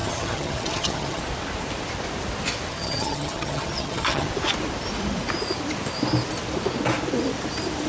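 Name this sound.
pigeon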